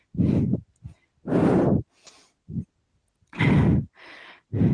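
A woman breathing hard with exertion: about four loud, breathy exhalations roughly a second apart, with silence between them.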